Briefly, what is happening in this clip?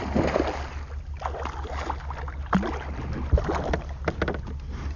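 A hooked redfish thrashing and splashing at the surface beside a plastic kayak. The splashing comes unevenly, with a few sharp knocks.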